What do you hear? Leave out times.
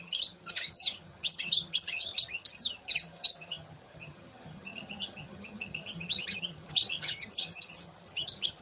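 A caged European goldfinch singing: two long phrases of rapid, high twittering notes with a short pause between them.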